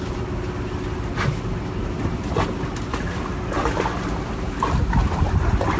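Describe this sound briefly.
Water sloshing and splashing in a plastic tub as a husky moves about in it and climbs out. After a cut come about half a dozen short, high, rising squeaks from a husky puppy.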